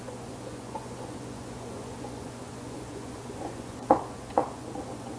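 A metal utensil clinking twice against a glass jar, about half a second apart, over a low steady hum, as jalapeño slices are fished out of the jar.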